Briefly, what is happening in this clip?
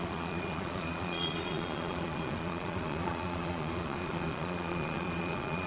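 Steady factory machinery noise from a rigid box-making machine and the shop around it: an even hum with a thin high whine over it.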